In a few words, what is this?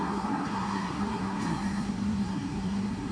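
hum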